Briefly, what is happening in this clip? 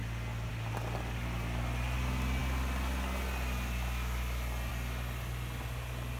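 Kubota RTV900 utility vehicle's three-cylinder diesel engine running while it drives.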